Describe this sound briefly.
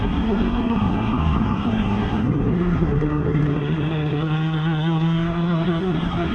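Two-stroke racing kart engine at full throttle, its pitch climbing steadily along each straight.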